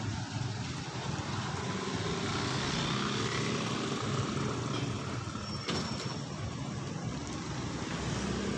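Steady outdoor street noise: wind buffeting the microphone over the sound of passing road traffic, with a brief knock about five and a half seconds in.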